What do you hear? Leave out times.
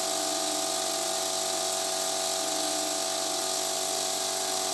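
Air compressor running steadily, feeding a paint spray gun on a hose, with the hiss of the spraying air over the motor's drone.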